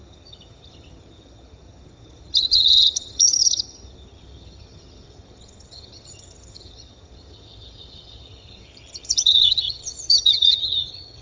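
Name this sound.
bird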